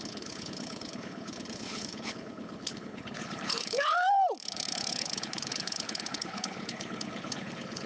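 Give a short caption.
Outboard motors of a sport-fishing boat running steadily at a slow trolling idle.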